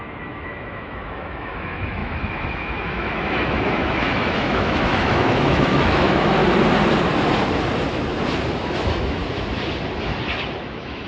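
Boeing 787-9 Dreamliner passing low overhead on final approach with its gear down. A thin whine grows into jet engine noise that is loudest about five and a half to six and a half seconds in, then fades as the airliner goes by.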